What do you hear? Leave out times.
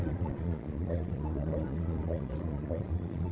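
Steady low rumble of busy city street traffic.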